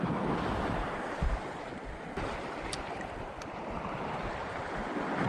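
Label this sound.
waves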